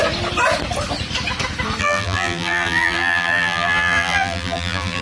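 Backyard chickens clucking as hens and roosters feed together, with short calls scattered through. About two and a half seconds in, a rooster crows: one held call lasting about two seconds.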